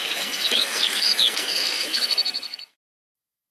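Small birds chirping in short sweeping calls, with a rapid trill about one and a half seconds in, over a steady rush of flowing water. All of it cuts off suddenly about two and a half seconds in.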